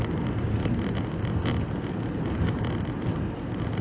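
Steady road and engine noise inside a moving car's cabin, a low rumble with a few faint knocks.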